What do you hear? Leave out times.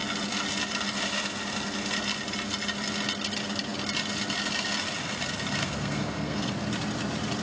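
A semi-trailer end-dump truck's diesel engine running steadily while the tipping bed spills crushed gravel out of the back onto the road, the stone pouring out in a continuous rasping rush.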